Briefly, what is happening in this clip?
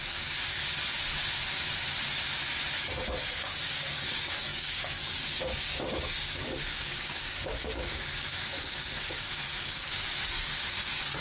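Vegetables sizzling in a hot frying pan with a steady hiss.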